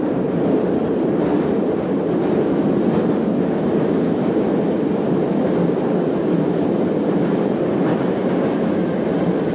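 Moscow Metro 81-717.5 subway car heard from inside the passenger saloon while running: a loud, steady rumble of wheels on rail and the car's running gear.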